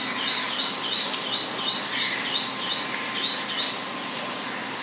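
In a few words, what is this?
birds in rain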